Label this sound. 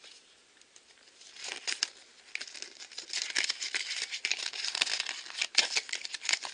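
paper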